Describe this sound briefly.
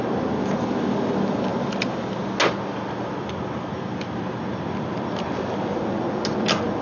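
Scattered clicks and knocks of tools and metal engine parts being handled.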